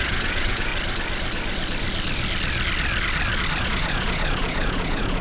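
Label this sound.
noise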